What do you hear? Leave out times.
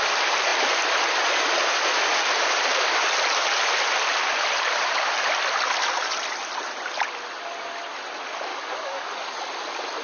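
Running water.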